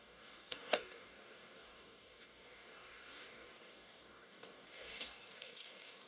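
Two sharp knocks or clinks close together about half a second in, then a stretch of light clattering and rattling from about four and a half seconds in.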